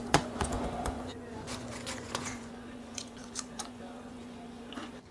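Sharp crunches and clicks of potato chips being eaten, mixed with taps on a laptop keyboard, over a steady low hum that cuts off near the end.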